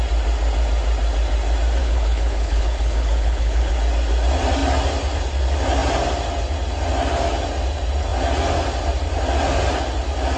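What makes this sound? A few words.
car engine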